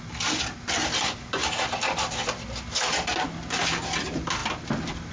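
Scissors cutting through a styrofoam plate: a string of irregular crunching, scraping snips, the loudest about three seconds in.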